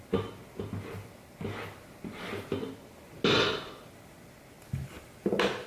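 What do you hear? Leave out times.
Silicone spatula scraping chopped cabbage off a cutting board into a multi-cooker pot, a quick run of short scrapes and taps.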